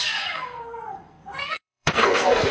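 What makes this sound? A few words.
cat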